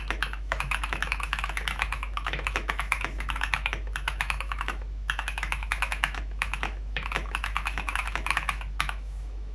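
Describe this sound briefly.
Fast, continuous typing on a Tofu65 mechanical keyboard with a brass plate and stock factory-lubed Alpaca v2 linear switches, dampened with foam and Sorbothane.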